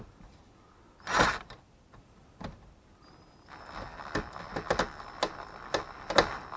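Hitachi 18-volt cordless driver running in short bursts as it backs out the screws holding an old greenhouse inflation blower, with clicks of the bit and hardware in between. There is a brief burst about one and a half seconds in, and the longest, loudest whirr comes near the end.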